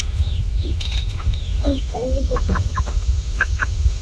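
Young chicken peeping: a few short, high chirps, each falling in pitch, in the first two seconds.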